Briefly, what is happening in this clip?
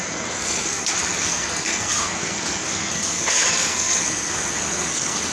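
Steady machinery and ventilation noise of a metal fabrication shop, with a few sharp knocks of parts being handled.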